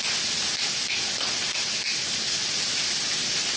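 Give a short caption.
Bacon sizzling in a frying pan, a steady high hiss.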